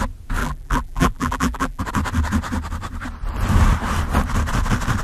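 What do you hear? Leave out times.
Fingertips scratching a foam microphone windscreen right on the mic, a rough close-up scratching.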